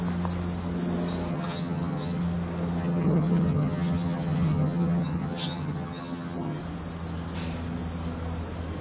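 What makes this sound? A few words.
bird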